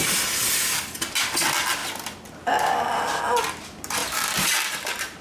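Cardboard box and packaging rustling and scraping as a cardboard-packed part is pulled up out of the box, with a few light knocks.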